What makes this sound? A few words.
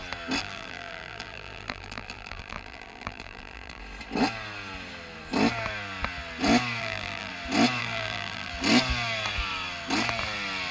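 motorcycle engine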